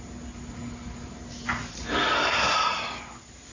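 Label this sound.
breathing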